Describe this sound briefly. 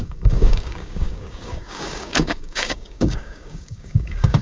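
Irregular knocks, thumps and scuffs of a person shifting about and handling things in a cramped attic.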